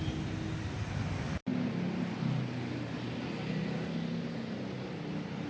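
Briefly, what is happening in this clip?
City street traffic: the steady noise of passing cars and other vehicle engines.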